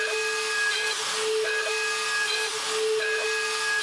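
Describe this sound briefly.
Mafell FM 1000 router running as the spindle of a DIY CNC router.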